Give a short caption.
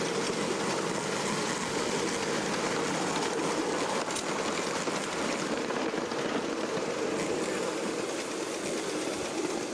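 Ride-on live steam Shay locomotive and its riding cars running along a miniature railway track: a steady mechanical running noise of the engine and wheels on the rails.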